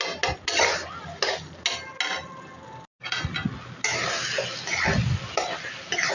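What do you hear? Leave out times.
Steel spatula scraping and clinking against a metal pan in quick irregular strokes, stirring and mashing brain into a thick onion-tomato masala as it fries, with a low sizzle underneath.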